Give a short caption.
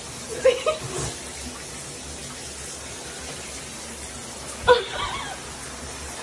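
Shower water running in a bathtub as a steady hiss, with a few short bursts of laughter over it.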